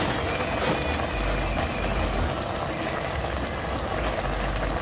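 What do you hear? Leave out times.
A pot of collard greens in broth simmering on a gas stove, a steady bubbling.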